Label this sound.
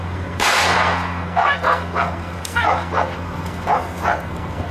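dog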